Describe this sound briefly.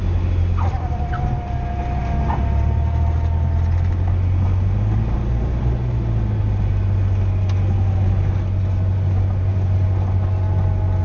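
Cessna 172 Skyhawk's piston engine and propeller droning steadily in the cockpit through the landing.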